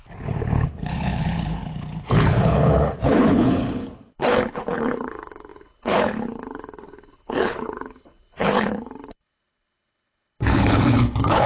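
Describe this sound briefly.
Three animal recordings in turn. First a run of short elephant calls.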